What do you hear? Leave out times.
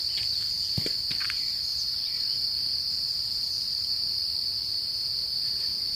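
Steady, high-pitched insect chorus, like crickets trilling, with a few faint ticks.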